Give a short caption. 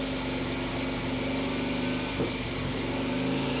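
A 132 cubic inch Victory V-twin motorcycle engine running on a dynamometer, its revs rising and falling several times.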